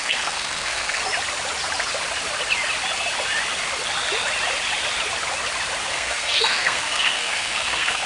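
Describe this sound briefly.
Steady hiss of running water, with short high chirps scattered through it.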